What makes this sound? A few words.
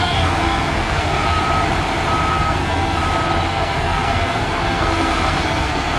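reversing alarm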